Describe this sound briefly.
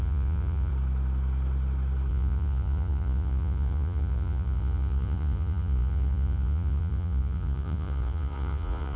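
The 1948 Bedford truck's six-cylinder engine runs steadily on fuel poured from a bottle straight into the carburettor. It is running only off the bottle because the tank fuel is contaminated with water and stale fuel.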